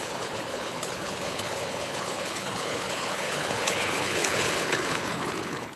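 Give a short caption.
Lionel Santa Fe model freight train running on its track loop.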